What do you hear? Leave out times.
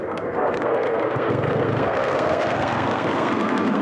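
F-16 fighter jets flying past with afterburner lit.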